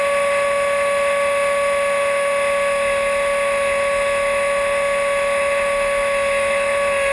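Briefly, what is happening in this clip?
Align T-Rex 500E electric RC helicopter heard from a camera on its own frame: the steady whine of its brushless motor, gears and rotor.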